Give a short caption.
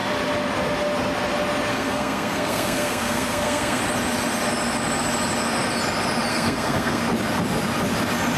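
An E402B electric locomotive and its train of vintage Centoporte coaches rolling slowly past along a platform: a steady rumble and clatter of wheels on rail.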